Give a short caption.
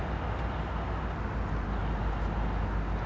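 Diesel locomotive engine running at a distance.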